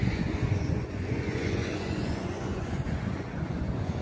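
Road traffic going by, motorcycles and cars, as a steady noise with a low rumble, and a faint engine hum that swells and fades around the middle.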